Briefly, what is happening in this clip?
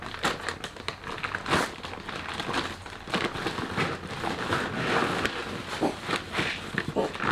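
Cats meowing while a plastic bag of dry cat food rustles and kibble is scattered onto a wooden bench.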